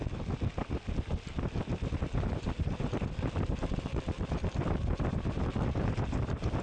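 Wind buffeting the microphone of a camera on a moving e-bike: a loud, gusty rumble that keeps rising and falling.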